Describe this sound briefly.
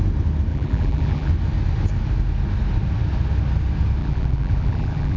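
Steady low rumble of a parking garage's background noise.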